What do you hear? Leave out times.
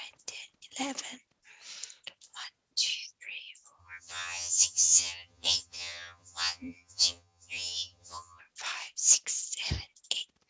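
A child whispering quietly to herself in many short, breathy bursts, without voiced speech.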